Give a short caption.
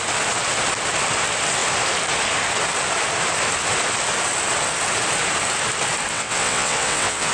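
Fermented ensabi leaves sizzling and bubbling in a hot pan with a little added water that is softening them: a steady, dense crackling hiss.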